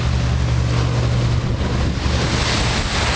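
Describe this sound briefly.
Strong wind buffeting the microphone over the rush and hiss of the sea breaking under the bow of a sailing ship.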